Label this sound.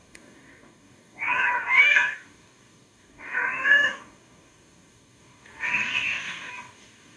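cat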